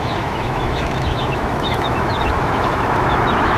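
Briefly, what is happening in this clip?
Baby chicks peeping, many short high cheeps, over a steady rushing noise.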